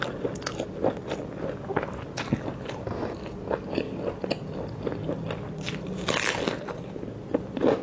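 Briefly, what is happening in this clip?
Close-miked eating by hand: steady chewing and crunching of rice, chicken curry and raw red onion, with many small sharp clicks and a few louder crunches.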